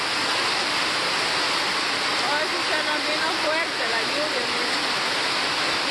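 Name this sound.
rain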